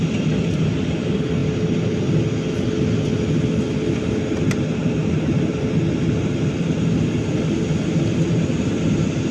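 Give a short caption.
Cabin noise of an Embraer E195-E2 taxiing: the steady hum of its Pratt & Whitney PW1900G geared turbofan engines at low thrust, heard from inside the cabin.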